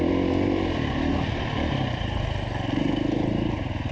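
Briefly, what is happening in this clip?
Dirt bike's four-stroke single-cylinder engine (2015 Husqvarna FE 350) revving up and down continuously while riding.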